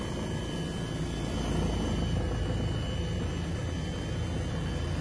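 Helicopter cabin noise heard from inside the cockpit: the rotor and turbine engine drone steadily, with a thin steady high whine above them.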